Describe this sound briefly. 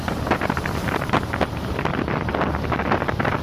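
Motorcycle on the move: its engine running under wind buffeting the microphone.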